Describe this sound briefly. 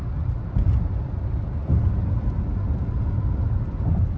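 Steady low rumble of road and engine noise inside a car cabin at highway speed.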